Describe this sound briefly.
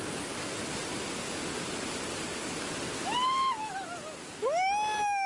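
Waterfall swollen with muddy floodwater after heavy rain, a steady rush of falling water.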